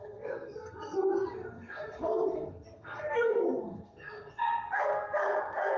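Shelter dogs barking and yelping, with a falling whine about three and a half seconds in, then a run of loud barks near the end.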